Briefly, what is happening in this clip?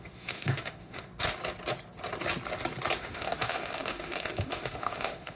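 Irregular clicks, taps and rustles of small packaged hair accessories being handled and put back into a cardboard box.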